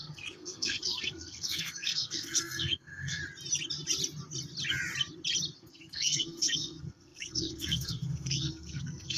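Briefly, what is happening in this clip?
Zebra finches chirping: a dense, unbroken run of short, high calls, with a low rumble underneath.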